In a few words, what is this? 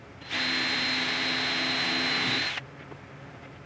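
cordless drill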